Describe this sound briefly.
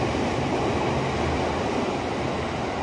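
JR E235 series electric multiple unit pulling out of an underground station. Its traction motor whine rises in pitch as it gathers speed over the running rumble of the wheels.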